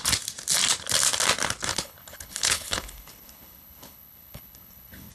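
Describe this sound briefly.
Foil booster-pack wrapper crinkling and tearing as it is ripped open and the cards are pulled out.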